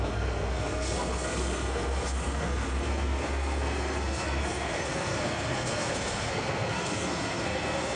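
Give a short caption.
Freight train crossing a level crossing at close range.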